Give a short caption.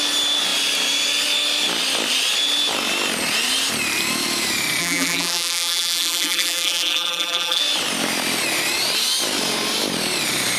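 WEN 5662 13.5-amp electric snow thrower switching on and running with a steady motor whine, its pitch dipping and recovering again and again as the auger bogs down in the snow.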